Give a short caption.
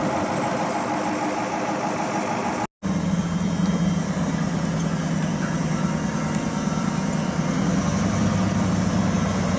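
CAT 613C paddle wheel scraper's V8 Caterpillar 3208 turbo diesel running steadily.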